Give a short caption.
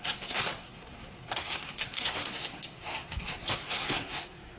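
Clattering and scraping of a foil-lined baking tray being slid onto an oven's wire rack, with light clicks of metal on metal.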